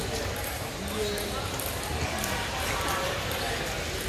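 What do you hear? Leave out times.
Table tennis balls clicking off bats and tables, sharp clicks at irregular intervals, over a background of people talking.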